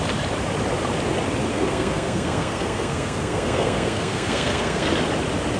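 Steady wind rumble on the microphone, with the sea washing against the pier wall.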